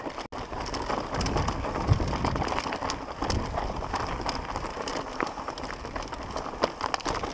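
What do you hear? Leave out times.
Mountain bike descending a rough trail at speed: tyres crunching and skittering over loose rock and dirt, the bike rattling and clattering over the bumps.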